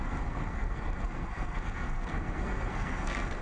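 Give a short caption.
Steady wind rush and road noise on the microphone of a camera carried on a racing bicycle at race speed, with frequent small clicks and rattles.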